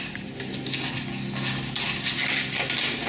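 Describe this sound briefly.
A roll of brown kraft paper being unrolled and handled, with irregular rustling and crackling of the stiff paper.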